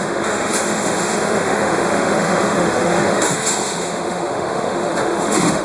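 Crowd of football fans milling and walking on a subway platform: a dense hubbub of indistinct voices and movement, with a few sharp clicks or knocks about a half, three and a half and five and a half seconds in.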